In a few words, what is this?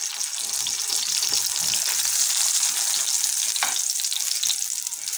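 frying food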